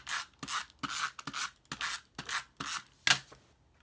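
Patterned paper and cardstock rubbed by hand: a run of quick rasping rubs, about three a second, with a sharper one a little after three seconds, then they stop.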